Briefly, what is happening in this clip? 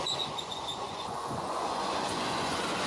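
Passenger train hauled by an electric locomotive passing close by at speed, a steady rumble with wheels clattering over the rail joints.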